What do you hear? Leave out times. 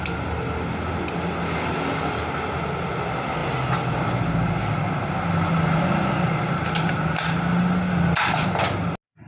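Scattered clicks and a few scrapes from a spring-powered hard-PVC Welrod MK II replica airsoft pistol being handled, over a steady low background rumble.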